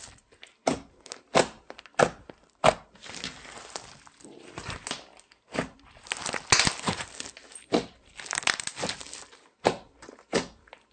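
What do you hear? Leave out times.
Hands kneading, pressing and poking fingertips into clear slime mixed with eyeshadow and glitter: a quick run of wet clicks and pops as air pockets in the slime burst, with denser crackly stretches.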